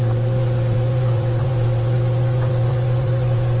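Steady electrical hum made of a few fixed low tones, unchanging throughout, with no other sound.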